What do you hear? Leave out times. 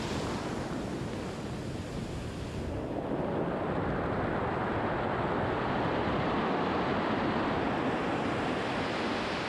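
Ocean surf breaking and washing up over a pebble beach, with wind on the microphone.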